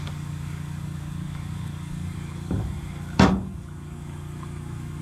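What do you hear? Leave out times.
Steady low hum of an idling engine, with handling knocks and clicks as a string trimmer is fuelled and its fuel cap handled.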